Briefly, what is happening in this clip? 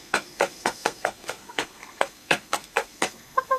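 Hens clucking among a dense clatter of pecking.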